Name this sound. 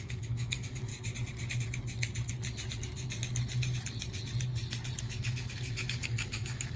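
model steam locomotive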